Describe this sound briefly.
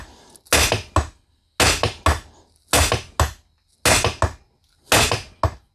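Steady hammer blows on an old socket used as a drift, metal on metal, driving a worn U-joint bearing cap out of a Ford F250 driveshaft yoke.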